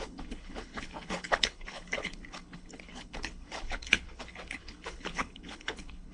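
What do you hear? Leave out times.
Close-miked chewing of crisp fried food: a steady stream of small, sharp crunches.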